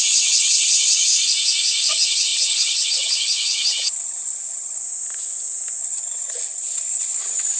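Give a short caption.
Cicadas singing in a high, fast-pulsing chorus.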